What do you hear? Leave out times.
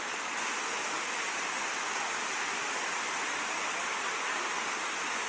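Water cascading down an artificial rock waterfall into a pool: a steady, unbroken rushing.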